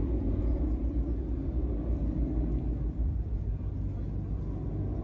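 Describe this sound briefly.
Outdoor crowd ambience: a steady low rumble with indistinct murmuring voices.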